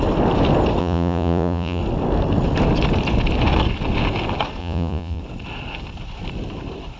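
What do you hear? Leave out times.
Mountain bike rolling down a rocky, gravelly trail: the frame and parts rattle and tick over the stones while wind rumbles on the camera's microphone.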